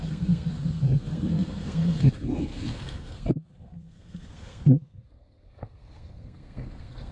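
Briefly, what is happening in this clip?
Wind buffeting the microphone and water rushing past a sailing boat's hull.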